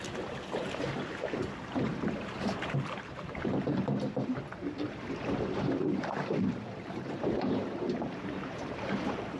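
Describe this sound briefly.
Water slapping against a small boat's hull.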